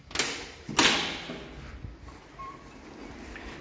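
Aluminium-framed glass entrance door being unlatched and pushed open by its bar: a click about a third of a second in, then a louder clack with a short ring about a second in.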